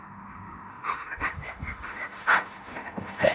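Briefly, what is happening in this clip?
Two large dogs playing rough, barking.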